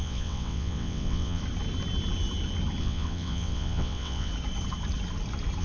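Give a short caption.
Water trickling steadily.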